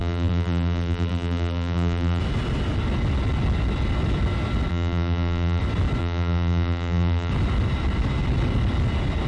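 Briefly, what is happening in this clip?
Sikorsky CH-53E Super Stallion heavy-lift helicopter in flight with an external load, heard from beneath the fuselage.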